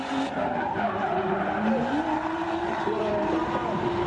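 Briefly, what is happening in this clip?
Drift cars' engines held at high revs while the tyres squeal and skid through sideways slides. The engine pitch sags and climbs back several times.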